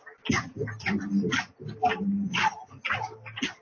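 People's voices close to the microphone, talking indistinctly in short bursts.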